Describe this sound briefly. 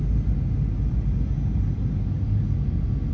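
Cabin noise of a Ryanair Boeing 737 on approach: its jet engines and the airflow over the fuselage make a steady low rumble, heard from inside the cabin.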